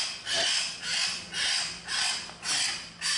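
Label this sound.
myna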